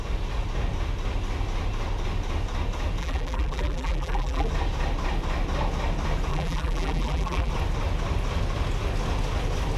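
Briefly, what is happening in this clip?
Narrowboat engine running steadily with a low, even beat, inside a brick canal tunnel.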